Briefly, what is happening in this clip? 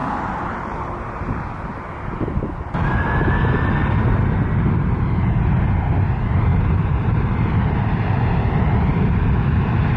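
Airbus A320 jet engines running as the airliner taxis: a steady engine noise with slowly sweeping tones and a brief rising whine. It drops and jumps sharply a few times.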